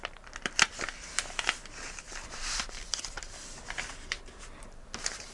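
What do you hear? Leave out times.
Paper rustling and crinkling as sheets of printed paper and a paper envelope are handled, unfolded and folded flat.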